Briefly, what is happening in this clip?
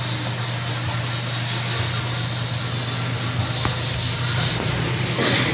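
Steady low electric hum of a Juki DDL-5550 single-needle industrial sewing machine's motor left running, under a continuous scratchy rubbing noise.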